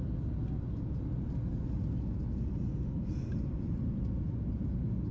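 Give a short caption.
Steady low roar of a Boeing 737 airliner's cabin in flight: jet engine and airflow noise, with a faint steady hum running through it.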